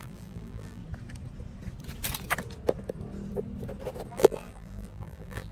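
Outdoor ambience: a steady low rumble with a few scattered sharp clicks and knocks, the sharpest about four seconds in.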